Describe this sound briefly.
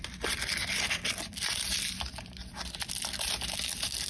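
Crinkly plastic wrapping of an L.O.L. Surprise! toy ball being torn and crumpled by fingernails.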